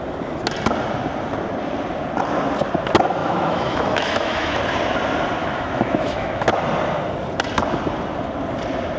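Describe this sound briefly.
Skateboard wheels rolling on a smooth concrete floor, broken by repeated sharp pops and board-landing slaps as the skater does nose manual nollie flips over and over.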